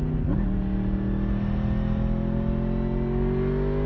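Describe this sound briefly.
Honda VFR750 RC36 V4 engine running under load through a modified stock muffler.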